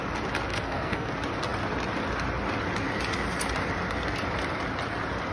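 Model train cars rolling along the track, with light, irregular clicking of wheels over the rail joints over a steady background hiss.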